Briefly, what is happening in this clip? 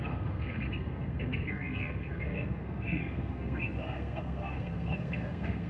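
Steady road noise inside a car's cabin at highway speed on wet pavement, a constant low rumble with tyre hiss, with indistinct talk from the car radio running underneath.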